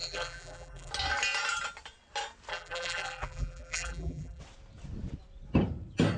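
Steel scaffold base plates clinking and knocking against each other as they are handled, the metal ringing briefly at each knock. In the second half several heavier, dull thuds take over.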